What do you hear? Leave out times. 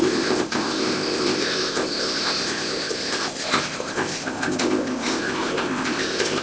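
Mini 4WD cars racing laps around a multi-lane plastic track: a steady whir of small electric motors and gears, with the rattle of the cars running along the track walls.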